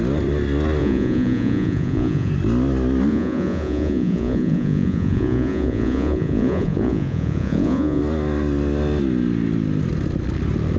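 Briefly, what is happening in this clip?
Motocross bike's engine heard from on board, revving hard and dropping back again and again as the rider accelerates, shifts and rolls off for corners.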